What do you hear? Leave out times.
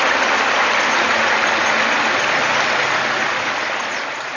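Steady rush of running water from a stream.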